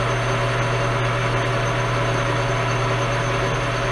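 Enco metal lathe running steadily at about 578 RPM, turning down the shank of a drill bit held in a 5C collet: an even machine hum.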